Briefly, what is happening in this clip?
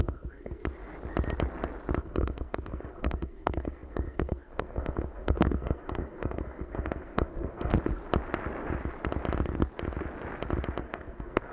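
Bicycle rolling over a rough, muddy woodland track: tyres rumbling on the dirt, with many irregular clicks and knocks as the bike rattles over bumps and ruts.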